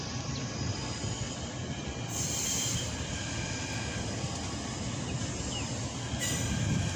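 KRL commuter electric multiple unit rolling slowly past, its wheels rumbling steadily on the rails and growing louder about six and a half seconds in, with faint wheel squeal.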